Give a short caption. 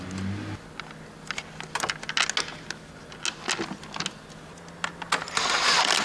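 Plastic airbox parts clicking and knocking as a new engine air filter is seated and the lid fitted.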